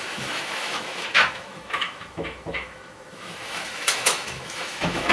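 Handling sounds at a hallway door: a few sharp clicks of the door's handle and lock over a quiet rustle of clothing, then a louder scuffle near the end as the door begins to open.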